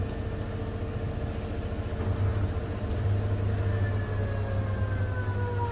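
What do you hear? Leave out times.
Panasonic NA-V10FX2LVT inverter front-loading washing machine spinning fast, set for a 1,200 rpm spin, with a steady hum and whine, running balanced.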